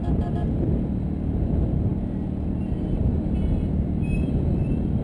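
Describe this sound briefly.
Motorbike riding along a road: loud, steady wind rush over the camera's microphone mixed with the bike's engine and tyre noise.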